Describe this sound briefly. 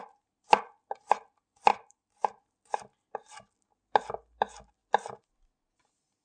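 A garlic bulb being broken apart by hand.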